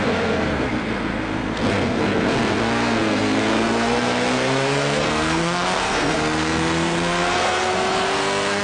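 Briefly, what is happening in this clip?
Sport motorcycle engine heard from on board at track speed, with constant wind rush. The revs climb and fall several times, dropping into corners and rising out of them down the straights, and the engine holds steady in between.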